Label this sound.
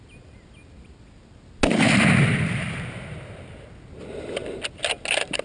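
rifle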